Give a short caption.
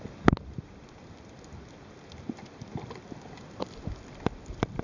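Underwater crackle: scattered sharp clicks over a steady hiss.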